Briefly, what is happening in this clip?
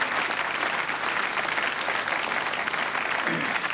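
Audience applauding steadily, a dense crowd of hands clapping.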